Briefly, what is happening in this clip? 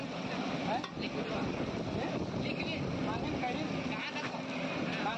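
Indistinct chatter of several voices over a steady, noisy background.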